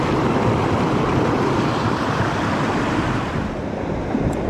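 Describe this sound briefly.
Mountain river white water rushing over rocks, loud and steady.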